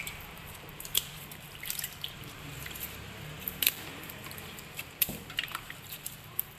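Hands washing leafy greens in a basin of water: irregular small splashes, drips and wet squelches as the leaves are squeezed and picked apart.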